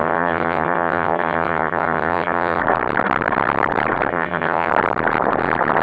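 Continuous rattle and rumble of a dog-drawn rig rolling fast over a rough dirt trail, heard through a camera mounted on the rig.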